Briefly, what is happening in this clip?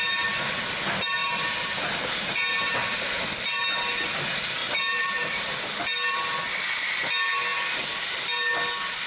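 Steam locomotive Texas State Railroad #30 moving slowly.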